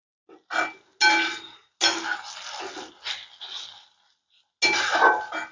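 Flat metal spatula scraping and clanking against a metal kadhai while stirring sliced onions and chillies, in several strokes with a ringing metallic tone.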